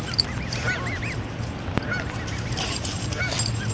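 Newly hatched Canada goose goslings peeping: a quick run of short, high, arched chirps about a second in, then scattered single peeps, over a steady low hum, with one sharp click about halfway.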